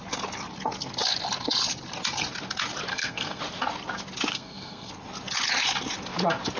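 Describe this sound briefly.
Close-up eating sounds of fuchka: crisp hollow puri shells crunching as they are bitten and chewed, mixed with wet slurping of the spiced water inside, in irregular bursts from several eaters.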